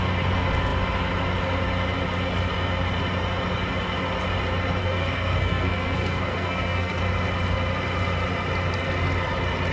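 Steady rush of water from a garden hose running through an outboard's flushing port into the cylinder-head water jackets, with a low hum underneath, as the heads fill to flush out calcium and salt buildup.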